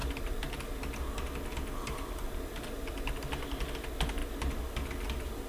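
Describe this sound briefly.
Typing on a computer keyboard: a long run of quick, irregular key presses entering a password, over a steady low hum.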